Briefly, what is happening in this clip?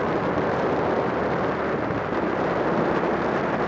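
Motorcycle engine running steadily at riding speed, heard from the bike with heavy wind rush over the microphone.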